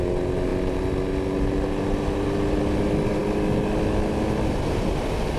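Wind rushing over a microphone inside a Bell Bullitt helmet on a motorcycle at about 55 mph, with the motorcycle engine's steady hum underneath. The engine tone rises slightly in pitch and drops out about four and a half seconds in, leaving the wind noise.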